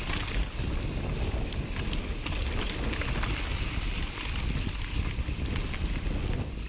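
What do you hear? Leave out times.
Heavy wind buffeting the microphone of a mountain biker riding a trail, a loud, gusting low rumble, with a few sharp clicks from the ride over the rocks.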